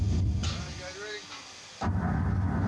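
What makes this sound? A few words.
amusement ride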